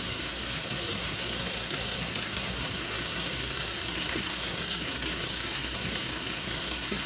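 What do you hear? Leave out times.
JCB tracked excavator's diesel engine running steadily while the machine digs, with an even low throb.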